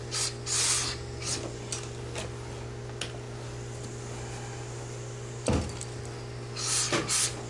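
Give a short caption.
Tailor's steam iron pressing trousers.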